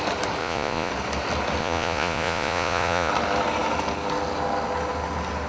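OO gauge model diesel locomotive, the Hornby Railroad Class 42 Warship 'Thruster', running on the track with its electric motor giving a steady hum while it pulls coaches. The hum swells a little as it passes close about three seconds in.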